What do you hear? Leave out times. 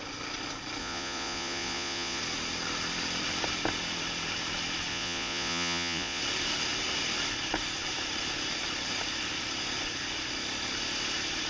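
Suzuki LT-Z400 quad's single-cylinder four-stroke engine revving up and down as it is ridden, over a steady hiss, with three sharp knocks along the way.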